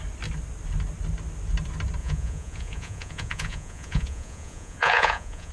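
Small scattered clicks and ticks of a screwdriver working out the tiny screws on an LCD monitor's inverter board, over a low hum. A sharper clatter comes about five seconds in, as the tool is put down.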